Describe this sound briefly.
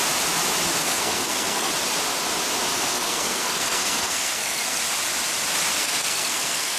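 Waterfall rushing close by, a loud, dense, steady hiss of falling water.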